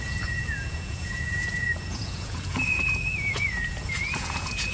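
Thin, high whistled animal calls, each held up to about a second with small steps and slides in pitch. They come over a few light crackles in dry straw.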